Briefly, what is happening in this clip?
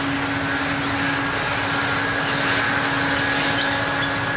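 Engine running steadily with a constant hum, from a vehicle or farm machine out of view.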